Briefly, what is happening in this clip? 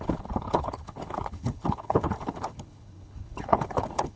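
Irregular knocks, clacks and clinks of clay roof tiles and old metal flashing being pulled up, moved and stepped on, with occasional scraping between the knocks.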